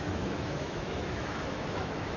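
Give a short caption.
Steady background noise of an indoor shopping mall.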